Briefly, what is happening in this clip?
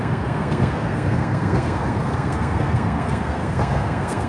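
City street traffic: a steady noise of passing cars and engines, with a low engine hum underneath that comes and goes.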